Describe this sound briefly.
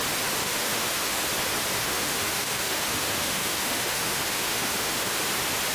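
Loud, steady static hiss that cuts in suddenly, the noise of a blank videotape where the recording has ended.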